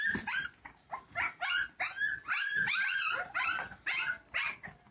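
English Springer Spaniel puppies squealing and yipping in a rapid run of short, high-pitched cries, about three a second, while they scramble over their mother to nurse; the cries die away near the end.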